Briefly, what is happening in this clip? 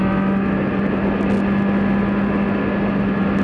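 Yamaha XJ6's 600 cc inline-four engine running under way at road speed, over steady wind rush.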